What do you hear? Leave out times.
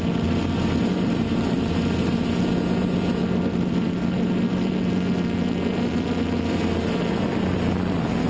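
DJI Phantom 2 quadcopter's electric motors and propellers buzzing steadily, heard from its own onboard camera.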